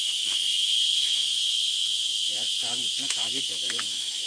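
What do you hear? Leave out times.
Insects buzzing in one steady high-pitched drone.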